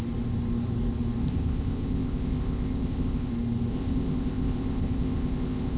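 Steady hum of a home's central air-conditioning system running, with air moving through the attic ductwork: a constant low motor tone over a low rumble.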